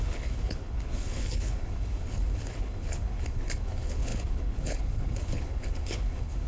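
Outdoor ambience: a steady low rumble with irregular light clicks and rustles scattered through it.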